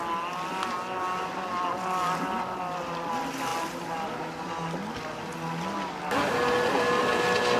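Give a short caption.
Stand-up jet ski engines racing, the note rising and falling as the throttle is worked through turns.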